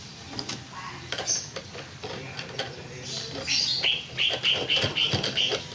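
Hand-handling noise from a rubber O-ring being worked onto an oiled steel airgun tube: small clicks and rubbing of the parts, opening with one sharp click. About three and a half seconds in, a run of about half a dozen short, evenly spaced high squeaks.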